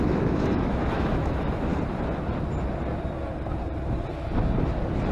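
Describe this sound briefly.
Wind buffeting the microphone of a bicycle-mounted camera while riding, over road traffic noise.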